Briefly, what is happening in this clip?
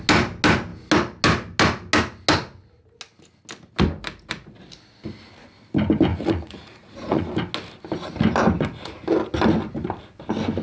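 Hammer striking a chisel driven in behind a timber window architrave to pry it off.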